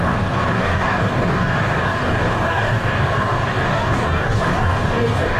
riding two stops on an old, rattling tram towards Lazarz district. (sony d50)